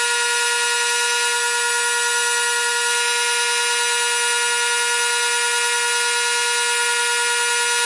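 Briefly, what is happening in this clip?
Lathe spinning an Alumilite resin pen blank while a hand gouge cuts it: a loud, steady whine.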